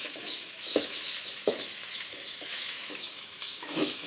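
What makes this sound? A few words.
birds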